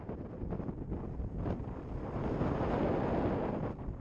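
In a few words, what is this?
wind noise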